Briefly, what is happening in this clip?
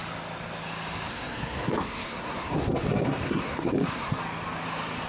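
A 2010 Chrysler Town and Country minivan's power rear liftgate closing under its motor: a steady hum.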